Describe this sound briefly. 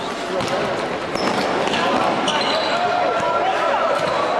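Basketball game in a large sports hall.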